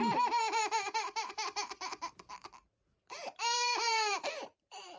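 Toddler girl laughing: a run of quick laughing pulses that tails off over about three seconds, then a second, high laugh held for about a second.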